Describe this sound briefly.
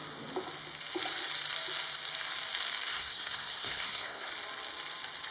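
Chilli parotta, torn parotta pieces with capsicum and onion in oil, sizzling in a frying pan while a wooden spatula stirs it, with scattered light knocks of the spatula against the pan.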